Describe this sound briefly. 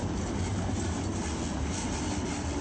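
Yellow Siemens Combino low-floor tram running past on street rails, a steady low hum with wheel-on-rail noise.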